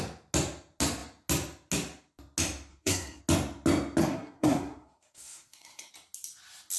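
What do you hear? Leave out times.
An electric sander scuffing the concrete floor.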